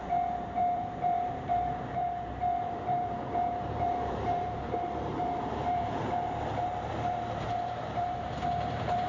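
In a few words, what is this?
level crossing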